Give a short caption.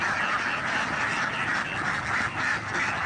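A large flock of young domestic ducks quacking all at once, a dense, continuous chorus of many overlapping calls.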